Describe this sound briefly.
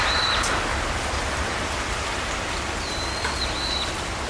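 Outdoor ambience.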